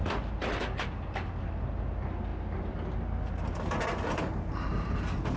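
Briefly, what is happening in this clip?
Vehicle on the move: a steady low rumble with frequent irregular clanks and rattles from the loose scrap metal load.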